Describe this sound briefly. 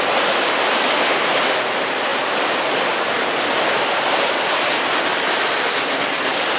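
Autorack freight cars rolling past at speed.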